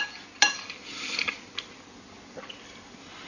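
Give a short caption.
Spoon clinking and scraping against a bowl while soup is eaten, in scattered irregular clinks.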